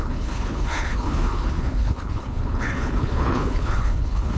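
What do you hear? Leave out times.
Mountain bike descending a rough downhill trail at speed: a steady low rumble of wind on the microphone with continual rattling and knocks of the tyres and frame over roots and rocks.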